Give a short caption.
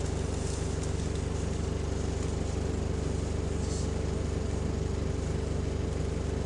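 Bus engine running steadily, heard from inside the passenger saloon, with a steady whine over a low drone from a bus fitted with a hydraulic cooling fan.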